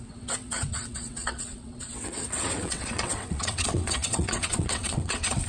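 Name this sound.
jack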